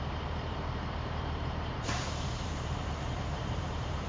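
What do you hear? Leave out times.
Diesel semi truck idling steadily.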